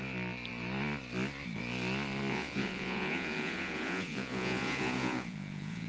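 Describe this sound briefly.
Dirt bike engines racing past: first a bike's engine rising and falling at moderate level.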